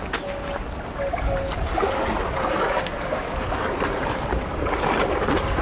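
A steady, high-pitched insect chorus drones over a faint low rumble, with a few faint short tones and soft clicks scattered through it.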